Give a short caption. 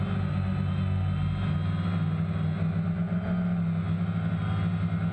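Small drone's electric motors and propellers running in flight, heard from the camera on board: a loud, steady buzzing whine whose pitch wavers slightly as the throttle changes.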